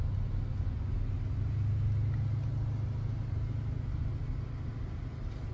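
Steady low rumble of a moving car, heard from inside the cabin: engine and road noise while driving.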